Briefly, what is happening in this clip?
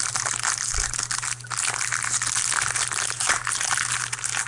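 Foil wrapper of a 2013 Topps Platinum football card pack being torn open and crinkled by hand.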